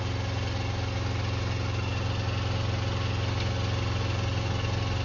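Engine idling steadily: an even, low drone that does not change.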